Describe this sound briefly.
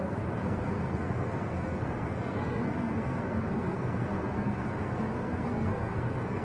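Steady road and engine noise heard from inside a car's cabin as it drives along a snow-covered street.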